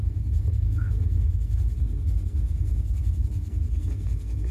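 Soft-core colored pencil scribbling back and forth on printer paper as a swatch is filled in: a faint, steady scratching over a low hum.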